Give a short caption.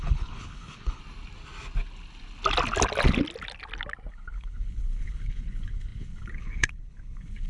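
Seawater sloshing and splashing against a camera held at the surface of a rocky ocean pool.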